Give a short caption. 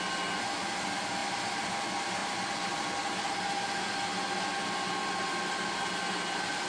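Tefal HV8 1800 W electric meat grinder running steadily with an even whine. It is under load, forcing spiced mince through the sausage-stuffing funnel into the casing.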